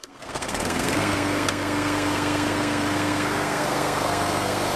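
Petrol rotary lawn mower engine pull-started, firing in quick ticks and catching within about a second, then running steadily at one even pitch. A single sharp click about one and a half seconds in.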